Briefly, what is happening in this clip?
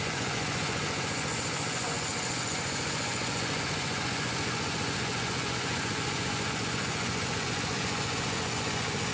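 Large band sawmill running steadily, its band blade sawing lengthwise through a big log. The machine noise is loud and unchanging throughout.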